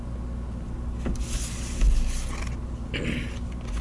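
Playing-card-style tarot cards handled on a wooden tabletop: a light tap, a louder knock about two seconds in, and brief rustles of cards sliding. A steady low hum runs underneath.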